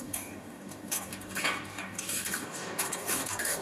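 Tie wire and the stainless-steel frame of a checkweigher's weighing section clinking and scraping as the wire is untied by hand. It is an irregular run of light metallic clicks and rattles, some with a short ring, busiest in the second half.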